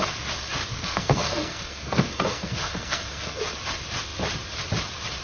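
A wooden spatula stirring and tossing garlic scapes and small dried anchovies in a sticky chili-paste sauce in a coated pan, giving irregular scrapes and soft knocks, two or three a second.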